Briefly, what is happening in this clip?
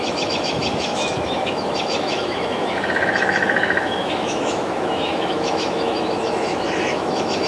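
Outdoor nature ambience of small animal calls over a steady hiss.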